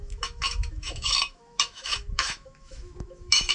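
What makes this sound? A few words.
floor scraping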